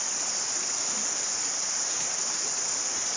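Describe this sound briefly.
Steady, high-pitched chorus of insects with a faint regular pulse.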